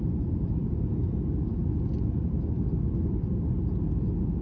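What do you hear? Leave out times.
Steady cabin noise of a Boeing 737-8 MAX in flight: a deep, even rumble of its CFM LEAP-1B engines and the air rushing past the fuselage.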